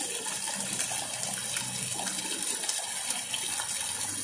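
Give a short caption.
Ground-level splash fountain's water jets spraying and splashing onto the wet paving, a steady rush of water.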